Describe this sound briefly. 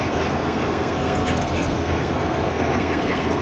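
Steady drone of a controlled broiler shed's ventilation fans, with scattered short cheeps from the 22-day-old broiler chickens dotted over it.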